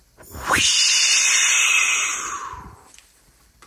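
Toilet-flush whoosh: a rushing hiss that starts about half a second in, is loudest at first and fades away over about two seconds.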